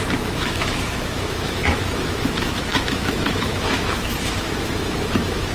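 Seasoning being shaken from a spice shaker bottle onto a rotisserie chicken: faint, irregular ticks and patter, a few a second, from the shaker and the falling grains.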